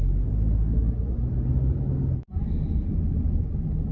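Steady low rumble of a moving car's engine and road noise, heard from inside the cabin. It cuts out abruptly for an instant about two and a half seconds in.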